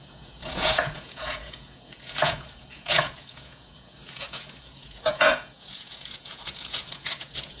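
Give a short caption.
Kitchen knife cutting through fresh cabbage onto a wooden chopping board, with crisp crunches and knocks against the board, and cabbage leaves being torn and pulled apart by hand.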